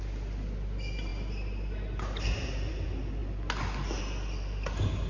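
Badminton doubles rally: racquets strike the shuttlecock three times, about a second and a half apart, with shoe squeaks on the court floor over a steady low hum.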